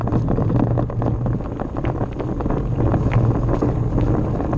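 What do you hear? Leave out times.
Mountain bike descending a rough dirt trail: a steady rumble and rattle of tyres, frame and chain shaking over the ground, with a few sharp clicks and knocks along the way.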